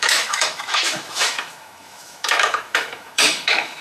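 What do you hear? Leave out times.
Metal clinks and knocks from motorcycle front-end parts being handled: an aluminium triple clamp and its fixings tapping against the steel steering stem. The sounds come in four short clusters of sharp clicks with quiet gaps between.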